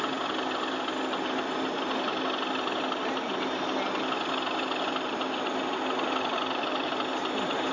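Diesel engine sound from a sound-fitted model diesel locomotive, a steady running drone that does not change.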